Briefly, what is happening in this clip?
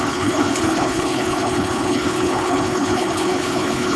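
Al-Jon 580 car logger's engine and hydraulics running steadily under load as the baler's lid compresses a car.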